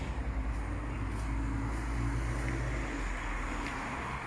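Traffic on a busy town road: the low engine hum of passing vehicles, easing off about three seconds in.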